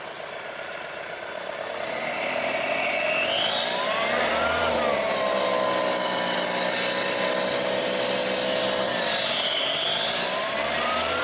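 Mahindra Bolero Pickup BS6 diesel engine running with the turbocharger's intake pipe removed, idling and then revved. About one and a half seconds in, a high turbo whine rises as the revs climb, holds, eases briefly near the end and rises again. The test checks a turbo that is leaking engine oil and causing white smoke, suspected of a broken compressor blade.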